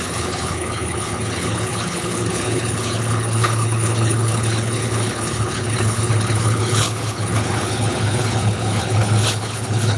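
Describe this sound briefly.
Flywheel-driven mechanical punch press perforating a steel sheet.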